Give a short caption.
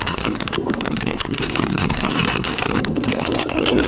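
Rain-like noise: a steady hiss crowded with small patters and ticks, over a low, dull murmur.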